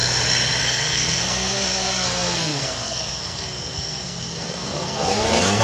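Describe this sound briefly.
Race-tuned underbone moped engines revving hard: one accelerates through its gears, its pitch climbing and dropping back at each upshift, while others rise and fall in pitch as they pass.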